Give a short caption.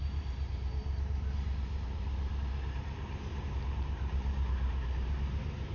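Sri Lanka Railways M7 class diesel locomotive approaching at low speed. Its engine's low rumble grows louder as it nears.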